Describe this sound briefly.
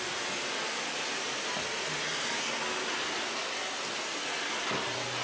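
Vacuum cleaner running steadily, an even airy whoosh throughout.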